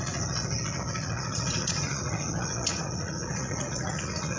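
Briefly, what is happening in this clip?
A steady low hum with a few scattered light clicks of metal engine parts being handled.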